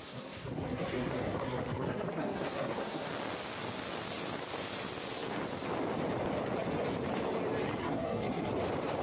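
Passenger train running along the track, heard from the open side of a moving carriage: a steady rumble of wheels on rail with occasional clacks. It grows louder about half a second in and again about five and a half seconds in.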